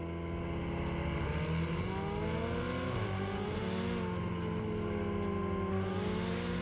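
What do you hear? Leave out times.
Twin-turbo V8 supercar engines, a McLaren and a Ferrari, driving at speed. The engine note rises and falls several times with throttle and gear changes.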